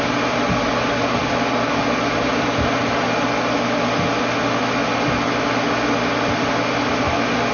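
TIG welder's water cooler running with a steady hum of its pump and fan, a constant pitched drone over an even whir. A few light knocks come through, the first about half a second in.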